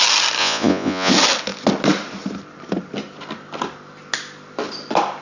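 Kitchen handling sounds: a short rattling rush at the start, like dry cereal pouring, then scattered knocks and clicks as a plastic cereal container, its lid and a plastic bowl are handled on a benchtop.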